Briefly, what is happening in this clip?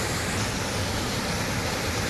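A waterfall pouring into a rocky plunge pool: a steady, loud rush of falling water.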